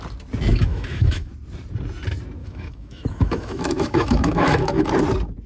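Plastic dashboard trim panel and its wiring being handled and unhooked: irregular scraping, rustling and small clicks. They are busiest from about three and a half to five seconds in.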